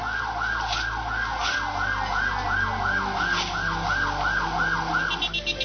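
Emergency vehicle siren in a fast yelp, its pitch sweeping up and down about three times a second, then cutting off near the end.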